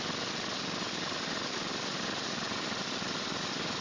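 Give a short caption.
Outrigger boat's engine running loudly and steadily while under way, over the rush of water and spray along the hull.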